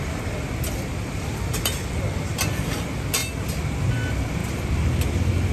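Road traffic running steadily, a low rumble, with a few short clinks over it.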